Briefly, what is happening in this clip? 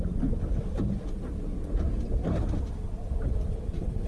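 Wind buffeting the microphone on an open boat at sea, a loud uneven low rumble, with a few light clicks of fishing gear.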